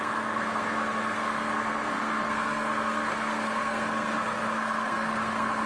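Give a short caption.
Mercedes-Benz OM603 straight-six turbodiesel with a Holset turbocharger idling.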